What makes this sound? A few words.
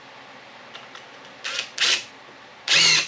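drill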